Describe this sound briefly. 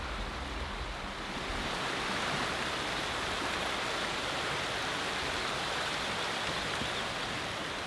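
A shallow stony river running over rocks.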